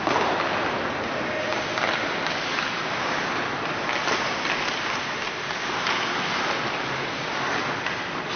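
Ice hockey game sounds in an arena: a steady hiss of skates on the ice with repeated sharp clacks of sticks and puck.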